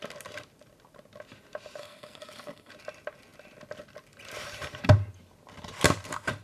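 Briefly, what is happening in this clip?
Close-miked eating of cheese-loaded nachos: tortilla chips crunching, wet chewing, and a plastic fork working through the chips in a foam takeout box.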